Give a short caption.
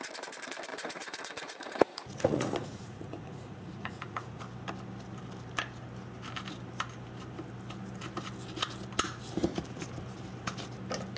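Hand ratchet clicking as a splash-shield bolt is run in on a socket extension, amid scattered knocks and scrapes of tools and parts against the plastic shield.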